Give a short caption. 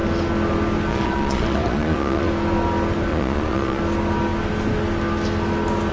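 A steady, unchanging engine hum, like a vehicle engine idling.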